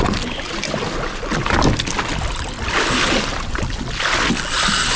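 Wind and choppy seawater washing and splashing around a jet ski at sea, a steady rushing noise, with a knock at the very start.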